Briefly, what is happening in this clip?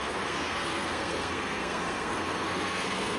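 Steady jet engine noise from a taxiing AirTran Boeing 717's rear-mounted Rolls-Royce BR715 turbofans at low thrust, a rushing hiss with a hum near 1 kHz that swells and eases slightly.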